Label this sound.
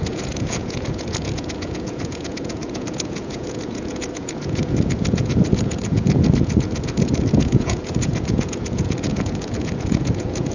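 jack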